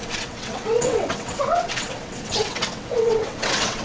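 Cabbage frying in an oiled pan, with steady crackling and sizzling. Several short gliding bird calls come through the middle of it.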